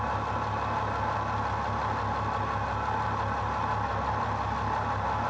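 Bentley engine idling smoothly and steadily.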